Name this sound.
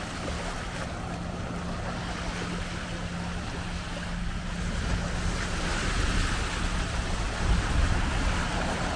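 waves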